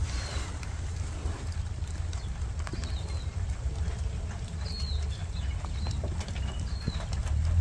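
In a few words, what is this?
bird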